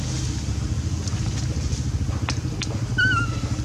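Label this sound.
engine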